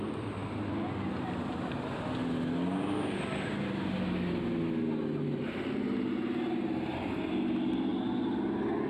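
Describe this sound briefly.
A car engine running close by on the road.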